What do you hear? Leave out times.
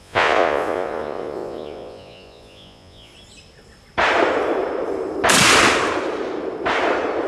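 Original Colt 1860 Army .44 cap-and-ball revolver firing black-powder rounds.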